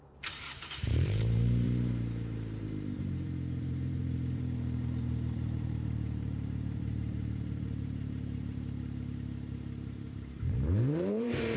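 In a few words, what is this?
car exhaust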